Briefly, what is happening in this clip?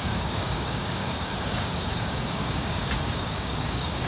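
Steady, high insect chorus.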